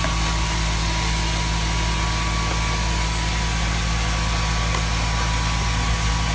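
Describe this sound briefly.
Hydraulic rock splitter at work: the steady hum and hiss of its hydraulic power unit running under load as the splitting cylinder forces a drilled hole in the bedrock apart.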